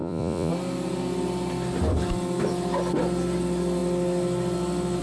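Vacuum pump switched on, its motor winding up in pitch over about a second and settling into a steady hum with a hiss of air, drawing down the vacuum table. Three short knocks come about one and a half to two and a half seconds in as the wooden blank is pressed and shifted on the table.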